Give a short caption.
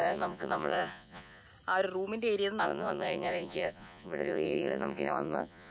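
Crickets keeping up a steady high-pitched chorus, under a person's voice that comes and goes in stretches through most of the time and is louder than the insects.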